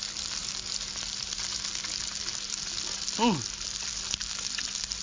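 Steady sizzling and crackling of giant octopus tentacle pieces cooking on a barbecue grill. About two-thirds of the way through, the eater gives one short vocal sound that falls in pitch.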